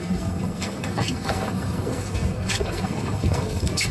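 Water splashing and sloshing against the boat's hull as a gaffed tuna is pulled alongside and lifted aboard, with scattered knocks and a sharp loud knock near the end, over a low steady hum.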